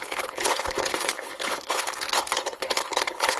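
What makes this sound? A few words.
plastic bag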